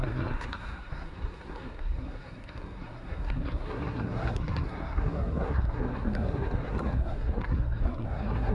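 Wind buffeting the microphone and the rattle of a mountain bike rolling fast down rocky dirt singletrack, with many short clicks and knocks from the bike over the stones. It eases briefly about one and a half seconds in.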